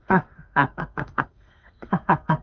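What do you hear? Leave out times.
A man's deliberate, exaggerated laughter.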